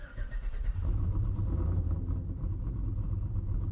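AWD GMC's engine and exhaust under hard acceleration, a loud steady drone with a deep rumble that comes in about a second in.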